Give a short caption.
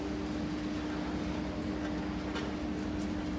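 Liebherr 954C high-reach demolition excavator running steadily, its diesel engine and hydraulics giving an even hum and rumble.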